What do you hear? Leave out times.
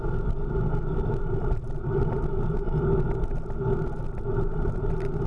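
Steady, muffled wind rush and road rumble on a GoPro mounted on a fixed-gear bicycle's handlebars while riding.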